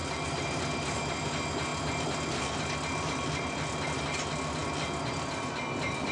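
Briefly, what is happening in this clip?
Inside the cab of a VIA Rail F40PH-2 diesel locomotive under way.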